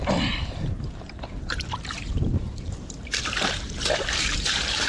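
Hand and forearm sloshing and splashing in shallow mudflat water while groping for a mud crab at its burrow. The splashes are irregular and thickest in the last two seconds, over a steady low rumble.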